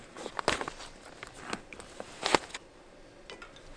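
Irregular light clicks and knocks, about ten of them, the two sharpest about a second apart near the middle, over a faint hiss.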